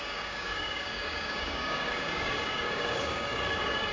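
Radio-controlled model fire trucks running, a steady mechanical drone with several held tones.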